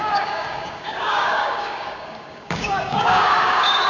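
Volleyball ball struck with a single sharp smack about two-thirds of the way in, as a spike ends the rally, followed by the arena crowd cheering louder. A short high whistle tone sounds near the end.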